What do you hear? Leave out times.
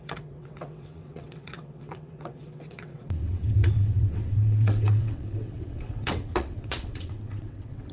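Scattered metallic clicks and clinks of a wrench and parts being handled on a car's power steering pump, with quiet gaps between them.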